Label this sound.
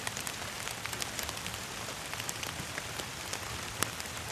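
woodland ambience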